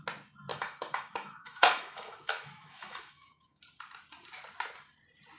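Irregular plastic clicks and taps from a toy remote-control car and its remote being handled and turned over while the batteries are checked, with one sharper knock about one and a half seconds in.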